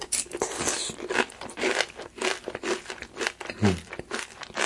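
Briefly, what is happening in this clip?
Close-up crunching and chewing of crispy fried, breaded food, a steady run of sharp crunches bite after bite.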